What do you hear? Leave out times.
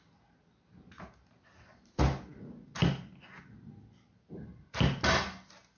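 Plastic plunger cookie stamp being handled and knocked while dough is worked into it. There are four sharp thunks.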